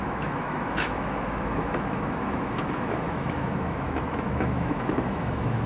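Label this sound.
screwdriver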